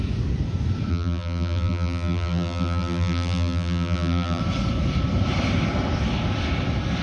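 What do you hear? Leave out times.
Airbus A320neo jet airliner taking off.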